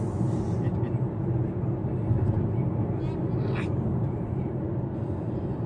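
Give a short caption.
Steady road and engine noise inside a car's cabin while it drives along a highway, an even low rumble with no change in pace.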